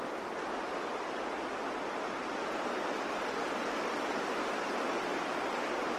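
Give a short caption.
Steady, even rushing noise of an outdoor field recording.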